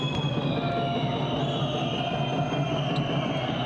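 Arena crowd whistling: several long, shrill, overlapping whistles held for a second or more at a time over a steady crowd din, with a few short sharp knocks.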